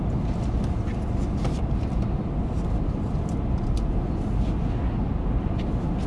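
Car driving at highway speed: a steady low rumble of road, tyre and engine noise.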